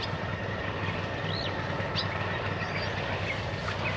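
Small birds chirping in short, scattered high calls over a steady outdoor hiss.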